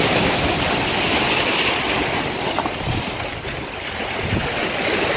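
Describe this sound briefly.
Sea surf washing onto a rocky shingle shore in a steady wash, with wind buffeting the microphone in low, uneven rumbles.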